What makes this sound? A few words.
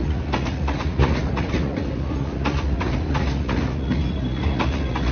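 freight train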